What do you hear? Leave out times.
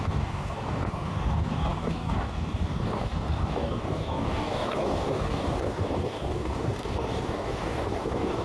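Chevrolet Silverado pickup driving on a dirt road.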